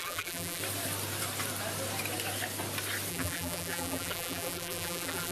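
Steak and a beef patty sizzling on a steel flat-top griddle, with a couple of sharp metal clicks near the start as the knife and scraper touch the plate. A steady low hum runs underneath.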